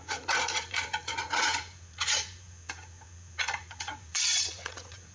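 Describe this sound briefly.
A piece of sheet-metal step flashing being handled and worked with a hand tool: a run of light metallic clinks and rattles.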